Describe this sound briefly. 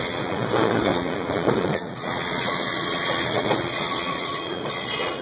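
Freight train boxcars rolling steadily past on a curve: a continuous rumble of steel wheels on rail, with scattered clicks and a high wheel squeal from the curve.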